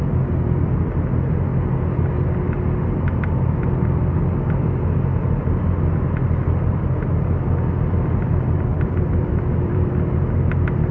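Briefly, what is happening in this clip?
A boat's engine running steadily: a loud, even low rumble with a faint steady hum above it and a few faint ticks.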